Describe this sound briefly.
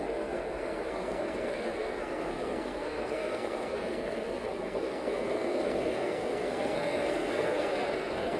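RC crawler's 540-size electric motor and geared drivetrain whining under load as the truck grinds through mud, its tyres churning the wet dirt. The sound stays fairly even and swells somewhat in the later part.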